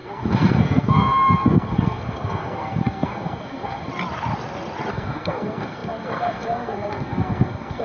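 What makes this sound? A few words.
horse hooves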